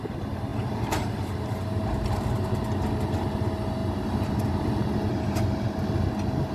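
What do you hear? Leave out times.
An engine running steadily at an even speed.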